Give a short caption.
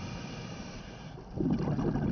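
Scuba diver breathing through a regulator underwater. Each inhale is a hiss from the regulator, and each exhale is a louder rush of bubbles from the exhaust. The two take turns in a slow, regular rhythm, about four full breaths.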